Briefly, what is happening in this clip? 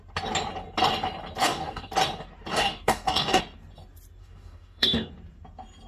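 Steel bar of a manual tire changer clinking and clanking against the rim and stand as it is worked around to pry a small turf tire off its rim.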